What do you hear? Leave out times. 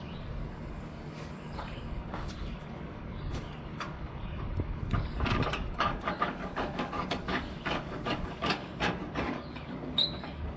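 Metal clanking and knocking from a seized tractor three-point-hitch top link being worked loose by hand, the link and its pins rattling against the hitch.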